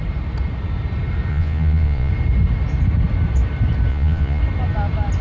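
Wind buffeting the microphone: an uneven low rumble that rises and falls in gusts. A faint distant voice comes in near the end.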